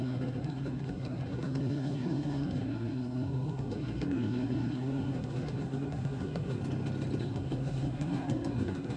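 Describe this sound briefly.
1967 Pannonia P10's 250 cc single-cylinder two-stroke engine running under way.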